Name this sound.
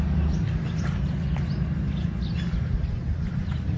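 outdoor ambience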